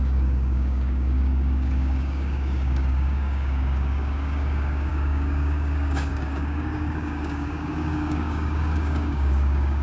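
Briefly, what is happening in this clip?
Hino FM8J cargo truck's diesel engine running under load on a steep dirt track, its note rising and falling slightly.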